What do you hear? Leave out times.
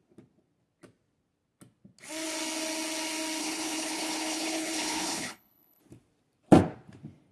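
Metabo cordless screwdriver driving small screws.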